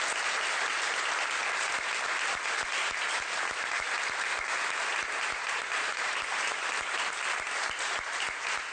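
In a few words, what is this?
applause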